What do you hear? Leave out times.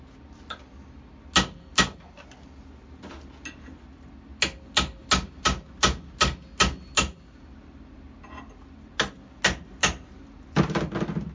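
Hammer striking a chisel against the steel inner race of an old wheel bearing on a rear hub held in a vise, to crack it off.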